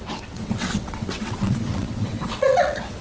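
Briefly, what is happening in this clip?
Pomeranian puppies play-wrestling on carpet: faint scuffling, panting and light knocks.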